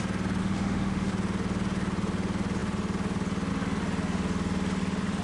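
Motorboat engine running steadily under way, an even low hum with a fast regular pulse that does not change.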